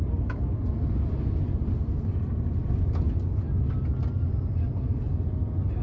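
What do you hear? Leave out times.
Steady low rumble of a car's engine and tyres heard from inside the cabin while driving, with a few faint ticks over it.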